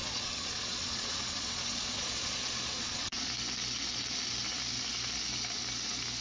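Burger patty frying in hot oil in a frying pan: a steady, dense sizzle, broken for an instant about halfway through and cutting off shortly before the end.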